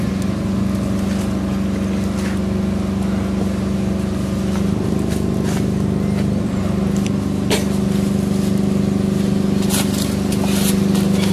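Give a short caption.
A steady low mechanical hum, like an engine running.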